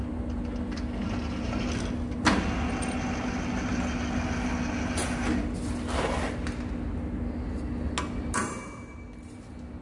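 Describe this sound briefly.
Centre lathe running with a steady hum, with several sharp metallic clicks and knocks from the tool and carriage.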